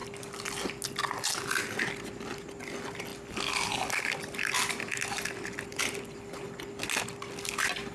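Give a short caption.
Pani puri being eaten: crisp fried puri shells bitten and crunched, with chewing between the irregular crunches, which come in quick clusters.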